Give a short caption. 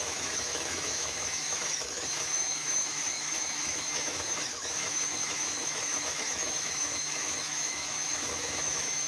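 Electric hand mixer running steadily, its twin beaters whipping eggs and sugar to a foam in a plastic bowl, with a steady high whine over the motor noise.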